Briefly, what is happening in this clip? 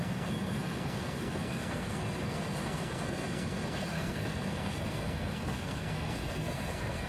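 Freight cars of a mixed freight train (covered hoppers and tank cars) rolling past close by. Steel wheels on rail make a loud, steady rumble and rattle, with occasional sharper clicks.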